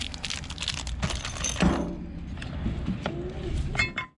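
Clear plastic packaging crinkling as gloved hands unwrap a new pump shaft, with a sharp click a little under two seconds in. Softer scattered clicks follow, then a brief ringing click near the end before the sound cuts off.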